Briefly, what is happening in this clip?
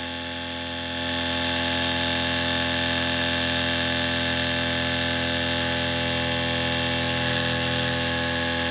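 Small DC motor salvaged from a CD drive, driving a homemade fan.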